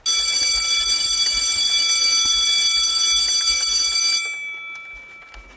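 School bell ringing: it starts abruptly, rings steadily for about four seconds, then stops and fades out as it rings down.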